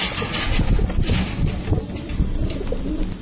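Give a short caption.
A young green parrot beating its wings in bursts while held in a hand.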